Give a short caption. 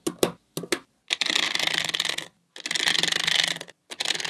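Small magnetic balls clicking sharply together, many separate clicks as strips of balls are snapped onto a magnet-ball structure.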